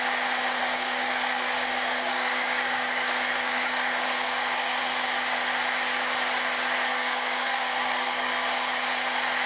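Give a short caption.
Okuma GENOS M560-V vertical machining centre with its 15,000 rpm spindle, a small end mill making a zero-stock finishing pass over S7 tool steel hardened to 56 HRC. A steady hum with a whine above it under a constant hiss.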